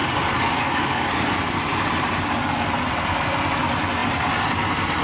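Twin Yamaha 50 hp two-stroke tiller outboards idling together with a steady, unbroken run, soon after a cold start.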